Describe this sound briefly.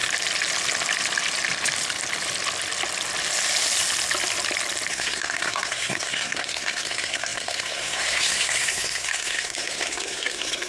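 Breaded catfish strips deep-frying in canola oil heated to about 350°F, a dense steady sizzle full of small crackles and pops.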